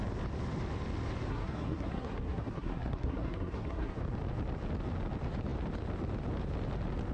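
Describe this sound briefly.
Racing kart engines running at speed on a circuit.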